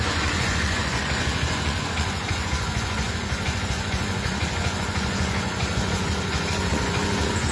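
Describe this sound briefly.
Small engine running steadily at an even speed.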